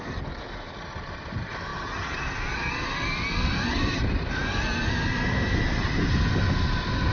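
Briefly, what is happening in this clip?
KTM Freeride E-XC electric enduro bike pulling away and cruising, its electric motor whine gliding up in pitch as it gathers speed, under steady rushing wind on the helmet microphone.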